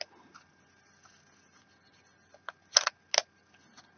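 A few sharp clicks and taps from handling a wooden-bodied mech squonker mod: faint ones at first, then two louder clicks about three seconds in, half a second apart, and another near the end.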